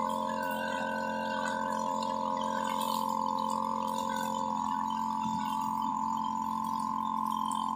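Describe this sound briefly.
UM328 two-stroke brush cutter running at high revs with a steady high-pitched whine, its 2.4 mm nylon line spinning through grass.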